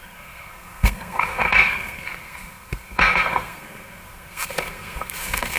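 A few scattered knocks and clicks of a small glass foundation bottle being handled and set down on a tiled surface, the sharpest about one, one and a half and three seconds in.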